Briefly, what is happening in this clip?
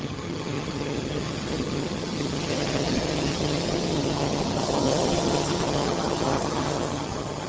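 Ocean waves breaking and washing up a sand beach, rising and falling in several long swells.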